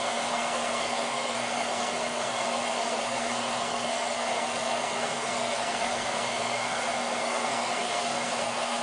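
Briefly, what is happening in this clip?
Handheld hair dryer running steadily, a rushing air noise with a steady low hum and a faint high whine.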